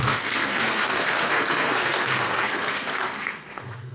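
Audience applauding in a large crowd, dying away in the last second or so.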